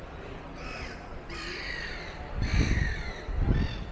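A crow cawing about four times in short harsh calls over a low street rumble, with two louder low thumps near the end.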